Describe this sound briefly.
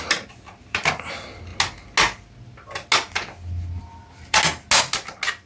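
Plastic snap-fit clips of a Huawei EchoLife HG8145V router's top cover popping loose as a flat-blade screwdriver pries the cover off.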